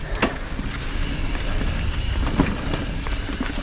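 Mountain bike descending fast on a pine-needle-covered dirt trail: wind rushing over the microphone and tyres rolling on dirt, with scattered clicks and rattles from the bike over bumps and one sharper knock about half a second in.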